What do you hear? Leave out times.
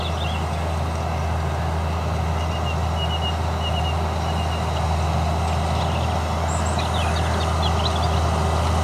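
Fendt Vario 820 tractor's six-cylinder diesel engine running steadily while pulling a maize drill laying plastic film, growing gradually louder as the tractor approaches. A few short bird chirps come through over it.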